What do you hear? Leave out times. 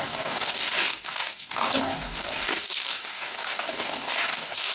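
Hands squishing and stretching a sticky slime loaded with foam beads, making a continuous crinkly crackle of small crunches and sticky snaps, with a few soft thuds.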